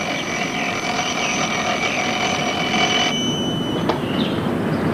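Twin-bell mechanical alarm clock ringing steadily, cut off abruptly about three seconds in as a hand switches it off. Birds chirp faintly before and after.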